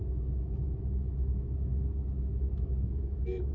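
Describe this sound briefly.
A car on a rough dirt track, heard from inside the cabin: a steady low rumble from the engine and the tyres on the rutted road. Occasional sharp knocks and rattles come through as it rides over bumps.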